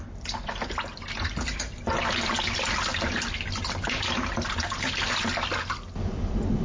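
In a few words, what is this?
water tap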